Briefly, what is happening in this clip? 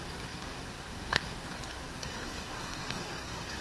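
Rain falling in a faint, steady hiss, with scattered drops ticking on the window pane.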